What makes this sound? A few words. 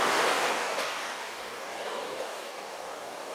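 ocean waves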